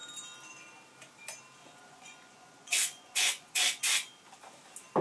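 Aerosol spray can fired in four short hissing bursts in quick succession, followed by a single thump just before the end.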